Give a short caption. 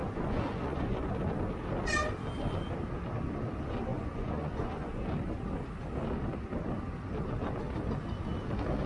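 Road travel noise from moving along in traffic: wind rushing on the microphone over the hum of engines and tyres.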